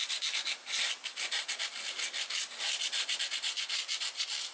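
Charcoal pencil scratching across a canvas sheet in quick, short sketching strokes, several a second: a dry, hissy scratching.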